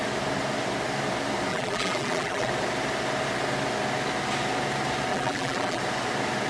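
Loud, steady machine noise: an even rush of air with a constant hum, with one faint click about two seconds in.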